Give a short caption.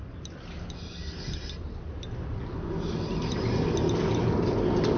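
Spinning reel being cranked steadily to reel in a hooked crappie, its gears whirring with small clicks.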